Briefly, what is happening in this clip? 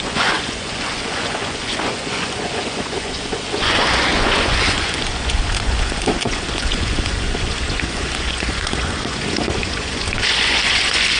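Breaded crappie fillets frying in vegetable oil in a pan over a campfire.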